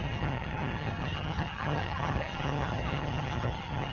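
Wind buffeting the microphone and a dull rumble as a Sur-Ron Light Bee X electric dirt bike is ridden over bumpy grass.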